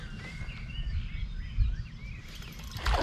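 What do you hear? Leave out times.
River water lapping and sloshing around an inflatable belly boat, with wind rumbling on the microphone.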